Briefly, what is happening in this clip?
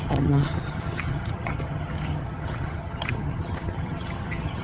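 Footsteps and scattered sharp clicks from walking with a handheld phone, over a low steady outdoor rumble.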